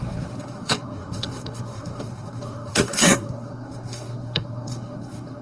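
A few sharp knocks and clicks of a chef's knife against a wooden cutting board and counter while raw chicken drumsticks are scored and handled. The loudest is a close pair a little past halfway.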